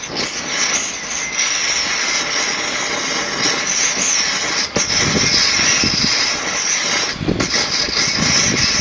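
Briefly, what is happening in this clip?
Optimus Svea 123 white gas stove burner running with a steady hiss while its flame settles, the vaporizer not yet fully primed because of the wind. Wind buffets the microphone in gusts throughout.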